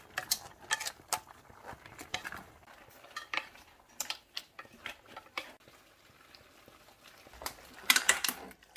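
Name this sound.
stirring pan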